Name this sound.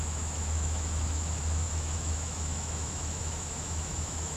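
insects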